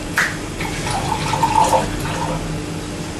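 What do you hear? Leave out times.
A sharp clink.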